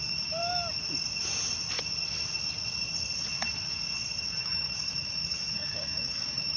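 Insects trilling steadily at a high, constant pitch over a low outdoor rumble, with one short rising-and-falling call just under a second in and a few faint clicks.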